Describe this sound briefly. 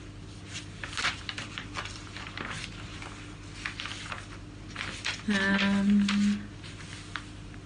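Magazine pages being turned and handled: paper rustling and crinkling in short, scattered bursts.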